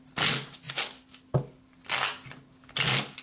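A deck of cards being shuffled by hand: a string of short papery bursts, about one a second, with one sharper snap about one and a half seconds in.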